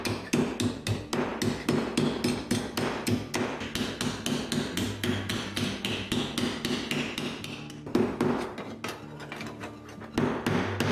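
A hammer beating a sheet of brass, the split and flattened wall of a .50 BMG cartridge case, against a steel anvil block. The blows come fast, about four to five a second, with a short let-up about nine and a half seconds in.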